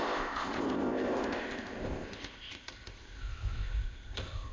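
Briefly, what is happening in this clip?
Handling noise from a handheld phone being carried: rustling and low rumbling.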